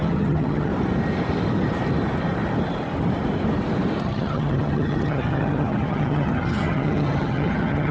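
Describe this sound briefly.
Low steady hum of a passing chemical tanker's engine over a rumbling noise.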